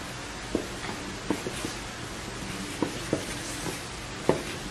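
Dry-erase marker writing on a small handheld whiteboard: faint, a handful of short separate strokes and taps.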